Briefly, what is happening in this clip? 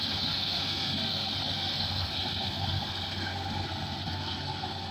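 Kubota tracked rice combine harvester running as it cuts and threshes rice: a steady diesel engine and machinery drone.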